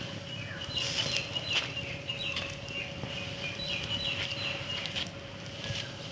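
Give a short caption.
Wood-and-charcoal fire crackling with irregular sharp pops under marinated chicken cooking on a wire grill rack, with birds chirping in the background.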